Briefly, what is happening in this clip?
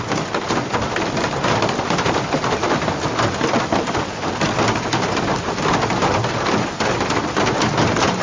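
Steady heavy rain: a dense patter of drops, with many fine ticks over a constant hiss.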